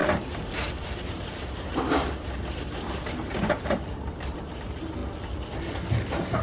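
Plastic-gloved hands working marinade into a raw whole chicken and duck: intermittent wet squishing and rubbing, with a few louder squelches, one as a hand scoops into the bowl of marinade about three and a half seconds in.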